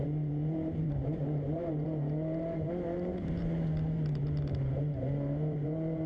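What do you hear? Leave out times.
Rally car engine heard from inside the cockpit, its revs climbing and falling again and again as the car accelerates, shifts and slows.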